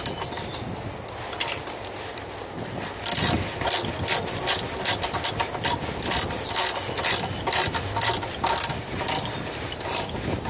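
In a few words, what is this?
hand tools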